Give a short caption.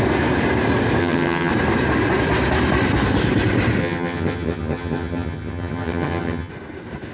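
Freight wagons of a heavy freight train rolling past close by: a steady rumble of steel wheels on the rails.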